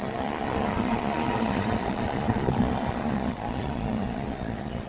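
WAG-9 electric locomotive hauling a freight train past, a steady hum over the rumble of wheels on rail, the covered hopper wagons following it by.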